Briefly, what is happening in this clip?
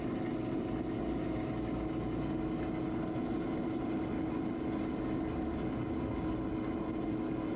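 Corn-grinding mill running steadily with a constant hum and a strong steady tone.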